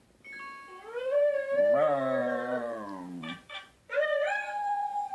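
Two dogs howling back and forth over a video call, one of them heard through a laptop's speaker. There are several drawn-out howls with short breaks between them, some rising and some falling in pitch, the last rising and then holding steady.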